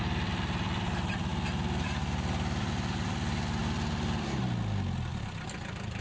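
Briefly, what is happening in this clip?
1979 Kubota L285 tractor's small diesel engine starting on the glow plugs.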